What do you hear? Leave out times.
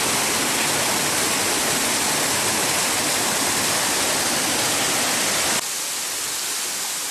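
Steady rush of a mountain stream and waterfall, with the tone shifting abruptly a couple of times.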